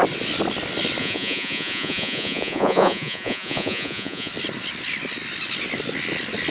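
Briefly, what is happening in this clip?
A gull colony calling: many overlapping calls in a dense, continuous chorus.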